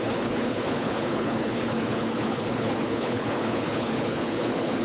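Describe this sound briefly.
Kintetsu 7020-series train standing at a subway platform, giving a steady low hum as its onboard equipment runs while it waits.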